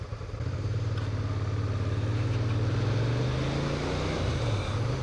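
Motorcycle engine pulling away from a standstill. The revs climb steadily for a few seconds, dip slightly, then pick up again near the end, with wind and road noise building as the bike gathers speed.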